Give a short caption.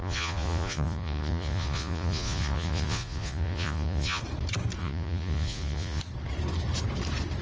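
Plastic photocard sleeves and card holders handled close to the microphone: crinkling, sliding and scraping, with many short sharp clicks and taps.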